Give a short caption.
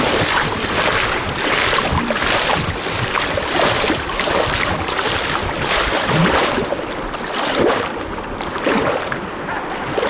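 River water rushing and splashing close to the microphone as an inner tube rides the current, with constant crackling spatter.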